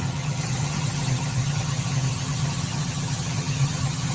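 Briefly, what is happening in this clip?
Ford 7.3 Godzilla pushrod V8, with freshly fitted Johnson limited-travel lifters, running at a steady idle.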